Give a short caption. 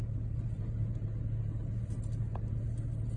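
Steady low rumble of a car idling, heard from inside the cabin, with a few faint clicks and knocks.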